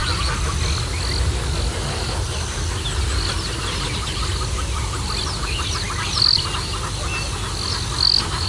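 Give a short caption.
Dawn chorus at a bushveld waterhole.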